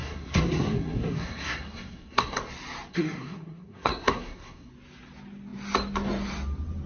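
Inside an Otis elevator car: a handful of sharp clicks and knocks with rubbing noise over a low rumble, and a brief steady hum about five and a half seconds in.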